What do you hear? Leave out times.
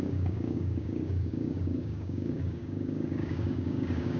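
Rusi KRY 150 dirt bike engine running through a freshly fitted Norifumi Rocket 4 aftermarket exhaust. It settles from a rev into a steady idle.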